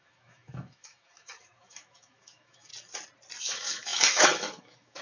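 Trading card packs and cards being handled: scattered light clicks and rustles, then a louder crinkling rustle of packaging lasting about a second, near the end, as the next pack is opened.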